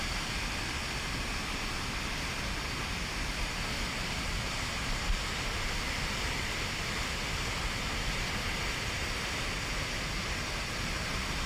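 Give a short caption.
Whitewater rapids rushing over and around boulders: a steady, unbroken noise of churning water.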